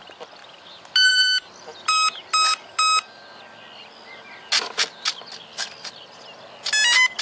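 Start-up beeps from the electric speed controller of a foam RC warbird, sounded through its motor once the flight battery is connected. There is one long tone, then three short beeps, and later a quick run of stepped tones, with handling clicks and knocks in between.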